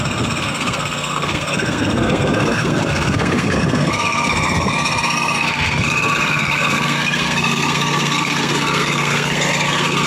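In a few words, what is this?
sod cutter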